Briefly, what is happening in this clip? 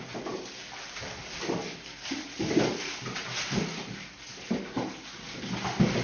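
A litter of young puppies, about five and a half weeks old, whimpering and yipping in many short calls, over the scuffle of paws and toys as they play.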